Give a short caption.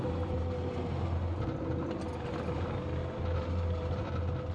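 Skid steer's diesel engine running steadily under load as it pulls a scraper pan, with a steady whine over the engine drone.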